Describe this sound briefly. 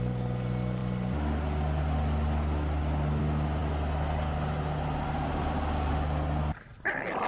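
Baumalight mini skid steer's engine running steadily while the machine is driven.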